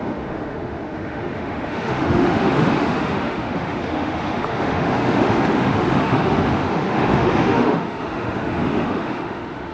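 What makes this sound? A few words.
sea waves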